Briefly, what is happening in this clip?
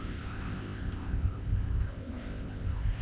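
Wind buffeting the microphone with a low, uneven rumble, over a steady hiss of waves breaking on the beach.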